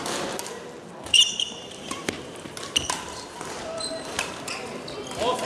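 Badminton doubles play on a sports-hall court: a sharp, high shoe squeak on the court floor about a second in, followed by a few short sharp knocks, all echoing in the large hall.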